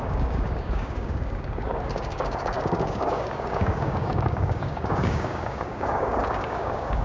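Sustained battle noise: continuous gunfire mixed with the heavy booms of artillery and explosions, with a run of rapid fire about two seconds in.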